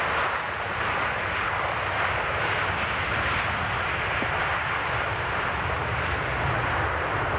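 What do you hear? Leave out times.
Loud, steady jet noise from a Boeing 737 airliner's engines as it lands and rolls out on the runway.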